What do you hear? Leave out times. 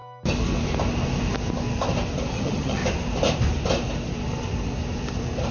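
Commercial gas wok range and kitchen extractor running with a loud steady rushing noise, with a metal ladle clinking and scraping irregularly against a wok during stir-frying.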